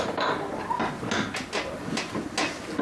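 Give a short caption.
Irregular knocks and clicks of a small steel fitting being worked and handled in a bench vise.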